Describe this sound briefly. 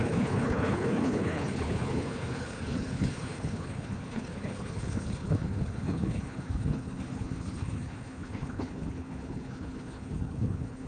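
Passenger coaches of a State Railway of Thailand train rolling past, wheels rumbling and clattering on the rails, with a thin high whine rising slowly in pitch.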